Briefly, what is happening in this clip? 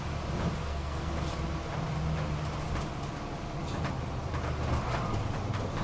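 Inside a moving city bus: steady engine and road noise.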